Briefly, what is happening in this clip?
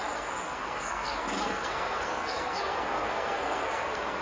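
Great spotted woodpecker drumming.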